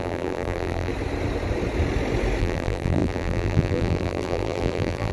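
Firefighting helicopter's engine and rotor, a steady rumble during a water-bucket drop.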